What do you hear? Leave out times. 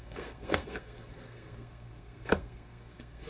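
Sealed cardboard boxes of trading cards being set down and stacked one on another, giving about five short, light knocks over a steady low hum.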